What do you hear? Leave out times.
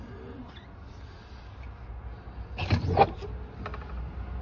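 Inside a truck cab.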